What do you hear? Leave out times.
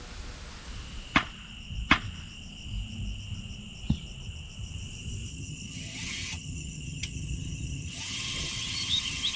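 Outdoor ambience of steadily trilling insects, broken off and changed at each cut between shots.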